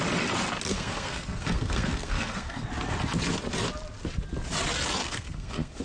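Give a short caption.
Plastic parcel wrapping being torn open and crumpled, a dense run of irregular crackles and knocks.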